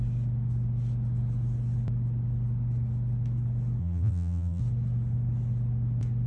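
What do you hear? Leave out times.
A steady low hum, with faint crumbly rustling and a few light taps as hands press and squeeze lumps of pastry dough together on a stone countertop.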